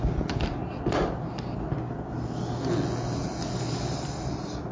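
Handling noise close to the microphone: a few light clicks and one sharp knock about half a second in, then a soft breathy hiss lasting a couple of seconds.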